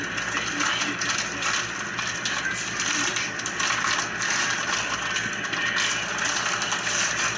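Crinkling and crackling of a wrapper as a hamburger patty is handled and pulled free, in many small irregular crackles over a steady low hum.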